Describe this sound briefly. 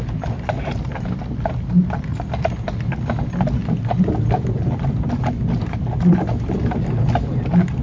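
Hooves of a pair of horses clip-clopping steadily on a tarmac road as they pull a cart, over a steady low rumble.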